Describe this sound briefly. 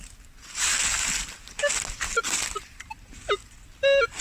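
Metal detector beeping as its coil is swept over the ground.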